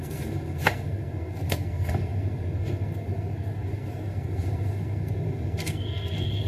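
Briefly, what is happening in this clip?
Kitchen knife slicing a red onion on a wooden cutting board: irregular knocks of the blade meeting the board, over a steady low hum.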